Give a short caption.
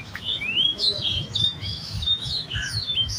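Several birds chirping and singing, with many quick downward-sweeping chirps.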